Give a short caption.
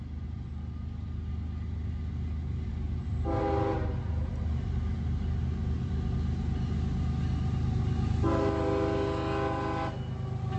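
A CSX GE ES44AC diesel freight locomotive's air horn sounding the grade-crossing signal: two long blasts, a short one and a final long one, as the train approaches.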